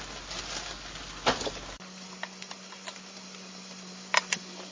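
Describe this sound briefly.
Stir-fry vegetables sizzling in a frying pan while a wooden spatula stirs them, with scattered knocks and scrapes of the spatula against the pan.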